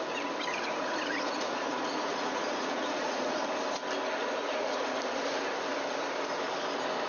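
Shopping cart rolling over a store floor, its wheels and wire basket rattling and squealing, over a steady hum.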